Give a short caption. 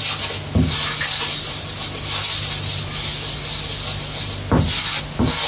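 Utensil scraping around a frying pan, stirring flour browning in hot oil for a roux, in faint repeated strokes with a few light knocks against the pan.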